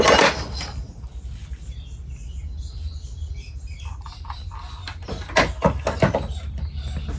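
Mistral ceiling fan running with a faint low hum. Sharp clicks and knocks cut in: a loud one at the start, a quick cluster about six seconds in and one more near the end. Faint bird chirps come through in between.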